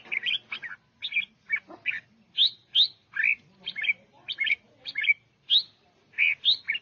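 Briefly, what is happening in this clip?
Red-whiskered bulbul calling over and over: quick runs of short, chirpy whistled notes.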